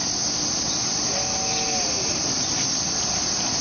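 Steady high-pitched drone of summer insects, with one brief, wavering, pitched call about one and a half seconds in.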